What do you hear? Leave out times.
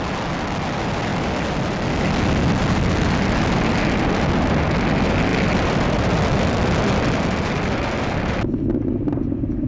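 SpaceX Falcon 9 rocket's nine Merlin engines at liftoff, heard from a distance as a steady, rough rumble of rocket exhaust.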